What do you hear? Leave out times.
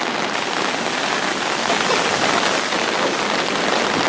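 Steady rain falling: an even hiss with a fine patter of drops.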